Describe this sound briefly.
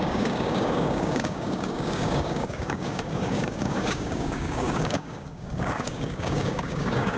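Skateboard wheels rolling on concrete, a steady grinding rumble broken again and again by sharp clacks of the board popping and slapping down as skaters do tricks.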